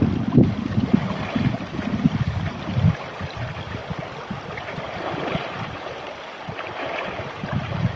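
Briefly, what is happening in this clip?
Shallow river rushing over stones, a steady hiss of water.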